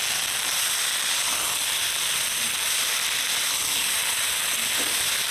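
Eggplant, flat beans, potato and tomato pieces sizzling in hot oil in a pan on a gas stove as they are stirred with a spatula: a loud, steady hiss.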